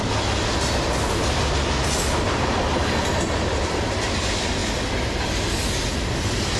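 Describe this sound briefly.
Freight cars of a mixed manifest train (tank cars, boxcars, centerbeam lumber cars) rolling past close by.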